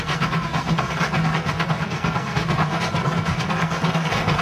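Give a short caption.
Steam-hauled passenger train running on the rails.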